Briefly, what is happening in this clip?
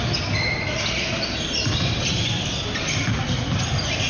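Basketball game in a gym: the ball being dribbled, with repeated thuds, short high sneaker squeaks and background voices.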